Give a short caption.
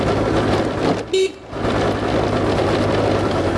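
A scooter's engine runs under a steady noise of wind and traffic.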